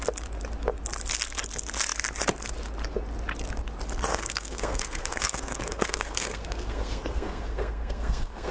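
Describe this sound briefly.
Close-up biting and chewing of chocolate bars, many short crisp crunches and clicks.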